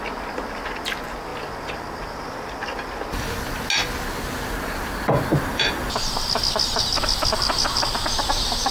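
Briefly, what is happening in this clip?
Chickens clucking and calling over a steady, high, fast-pulsing insect trill. A few sharp clicks come before the trill starts.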